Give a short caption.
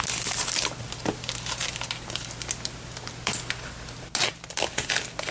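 Clear plastic shrink-wrap being torn and peeled off a cardboard box, crinkling and crackling irregularly with a few sharp snaps.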